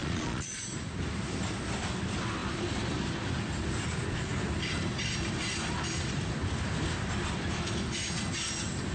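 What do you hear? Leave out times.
Loaded covered hopper cars of a grain train rolling past close by: a steady rumble of steel wheels on rail.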